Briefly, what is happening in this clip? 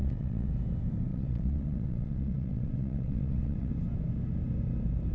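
A Douglas DC-3's radial piston engines running at low power, heard from inside the cabin as a steady, deep rumbling engine note.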